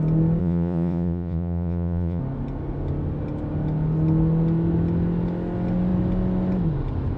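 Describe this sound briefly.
A 2022 Renault Arkana's 1.3-litre TCe 140 turbocharged four-cylinder petrol engine is heard from the cabin.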